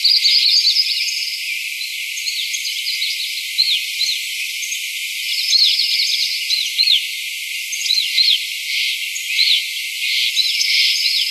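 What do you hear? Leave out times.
High-pitched outdoor chirping from small animals: repeated chirps and short trills.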